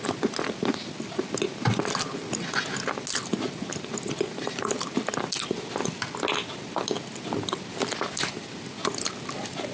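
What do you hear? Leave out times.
Close-miked biting and chewing of a dry, crumbly edible-clay chunk spread with chocolate paste: irregular crisp crunches throughout.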